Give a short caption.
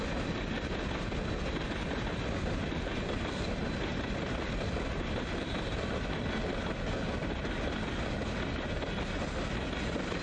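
Freight train cars (covered hoppers) rolling past at close range: a steady, even rumble of steel wheels on the rails.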